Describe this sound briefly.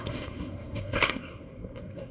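A few scattered handling knocks and rustles over a faint background.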